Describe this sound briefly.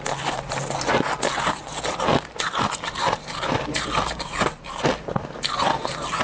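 Soft white ice (freezer frost) being bitten and chewed: a continuous run of crisp, irregular crunches and crackles.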